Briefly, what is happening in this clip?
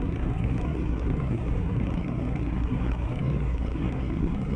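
Steady low rumble and hiss of a car interior, picked up by a dashcam in a stationary car.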